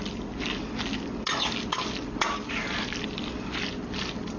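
A metal spoon stirring and scraping a tuna and mayonnaise mixture against the sides of a metal mixing bowl, in a string of short irregular strokes, over a steady low hum.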